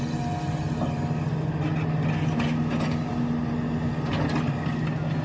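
Large crawler excavator's diesel engine running steadily under load while it digs sand and loads it into a dump truck, with a few faint knocks about halfway through.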